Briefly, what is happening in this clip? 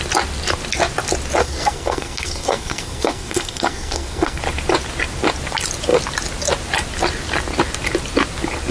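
Wet, sticky clicking and smacking as a live small octopus (nakji) is handled with bare fingers and eaten raw, mixed with chewing.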